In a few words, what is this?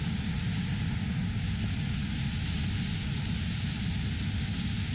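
machinery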